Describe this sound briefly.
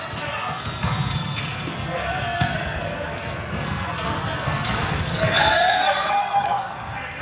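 Indoor volleyball play in a large echoing hall: balls struck and bouncing on the court amid players' voices and calls from several courts, with a few short high squeaks.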